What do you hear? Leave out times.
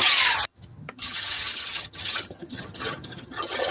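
Angle grinder with an abrasive disc grinding on a painted sheet-metal tool chest, sanding down the finish for refinishing. It runs in long loud stretches that cut off abruptly several times.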